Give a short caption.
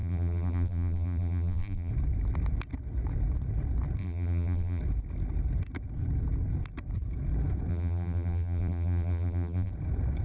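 Bicycle riding along a concrete trail, heard from a handlebar-mounted camera: a steady low rumble of wind on the microphone and tyre noise.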